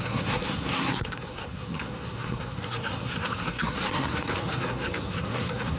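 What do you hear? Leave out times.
Scattered metal clicks and knocks of a heavy truck driveshaft's U-joint being worked by hand into the transmission yoke.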